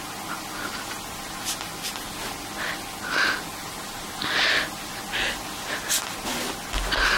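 Cat's paw swatting a small plastic toy dinosaur on a fabric sofa cushion: soft scuffs and rustles, a few scattered ones and then a louder cluster near the end as the cat reaches the toy.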